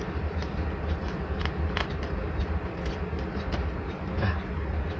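Steady low background rumble, with a few light clicks from the plastic body of a Mini 4WD model car being handled.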